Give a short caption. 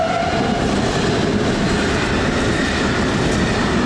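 Container freight train hauled by an E189 electric locomotive passing through a station.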